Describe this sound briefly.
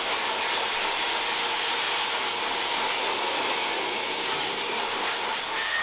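Pet grooming dryer blowing a steady stream of air over a wet dog's coat.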